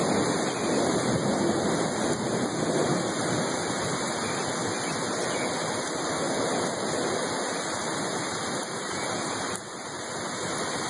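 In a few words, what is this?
rain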